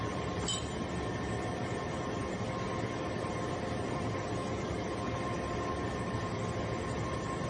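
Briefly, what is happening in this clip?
Hydraulic iron chip baler (briquetting press) running: the steady hum and whine of its hydraulic power unit.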